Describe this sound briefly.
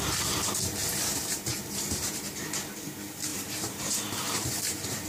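A Staffordshire bull terrier puppy's paws scrabbling and scuffing on a disposable puppy training pad as it spins chasing its tail, in quick irregular scratchy bursts.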